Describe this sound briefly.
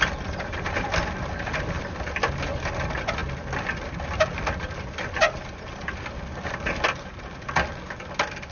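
Bicycle running: a fast, even mechanical ticking from its drivetrain over a steady low rumble.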